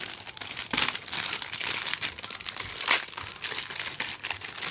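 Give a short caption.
Thin clear plastic bags around model-kit parts runners crinkling and rustling as they are handled, an irregular crackle with no pauses.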